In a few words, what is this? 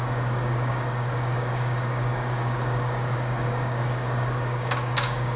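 fan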